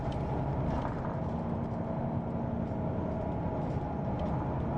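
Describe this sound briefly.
Hino PDG-KV234N2 diesel route bus running, its engine drone shifting in pitch as it drives, with scattered short clicks and rattles.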